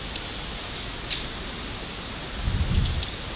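Three faint computer mouse clicks, spread over a few seconds, as a shape is drawn in drawing software.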